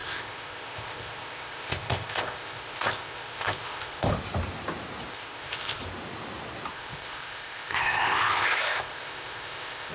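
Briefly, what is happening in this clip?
Scattered light knocks and clicks of objects being handled.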